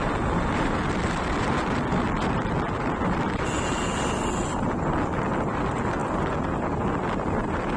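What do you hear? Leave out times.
Steady wind rushing over the microphone of a camera on a moving motorcycle.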